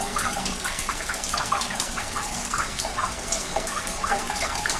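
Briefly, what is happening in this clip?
Sewage water running through pipes: a steady rush of flowing water with many small, quick gurgles and splashes throughout.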